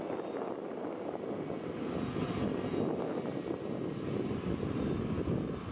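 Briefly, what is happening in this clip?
Heavy diesel engines of excavators and dump trucks running at a worksite, with frequent small knocks and rattles.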